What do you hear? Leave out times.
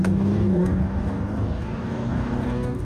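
A car engine accelerating.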